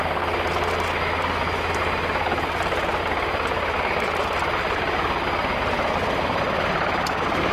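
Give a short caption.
Swedish Army NH90 (Helikopter 14) twin-engine military helicopter hovering in on approach, a steady rotor and engine drone that grows steadily louder as it comes closer.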